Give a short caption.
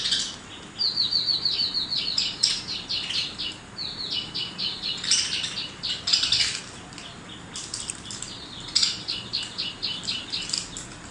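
Pet budgerigars chirping in rapid runs of quick repeated high notes, with sharper single calls mixed in. The chirping comes in two long bouts with a sparser stretch between them.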